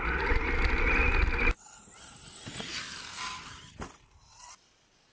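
Wind buffeting and heavy rumble on a camera riding aboard an RC monster truck as it drives over grass, cutting off abruptly about one and a half seconds in. Then, much quieter and from farther off, an electric RC truck jumps off a ramp, with a sharp knock of its landing about halfway through.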